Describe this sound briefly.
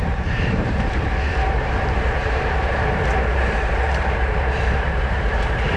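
Steady rush of wind on an action camera's microphone while riding a road bike at race speed.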